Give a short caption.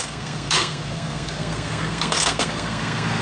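Metal parts of a Honda scooter's CVT transmission being handled: a scattering of sharp clinks and knocks as the drive-face gear is set down and the clutch and driven-pulley assembly is pulled off its shaft.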